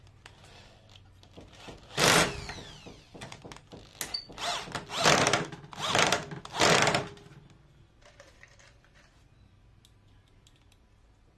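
Cordless drill boring into a finger-jointed rubberwood board in a run of short bursts, the bit biting into the wood and the motor spinning up and stopping each time, over about five seconds, then going quiet.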